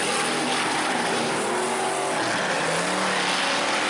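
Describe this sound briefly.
IMCA Hobby Stock race cars' V8 engines running hard on a dirt oval, their pitch swinging up and down as the cars come off and back onto the throttle through the turns.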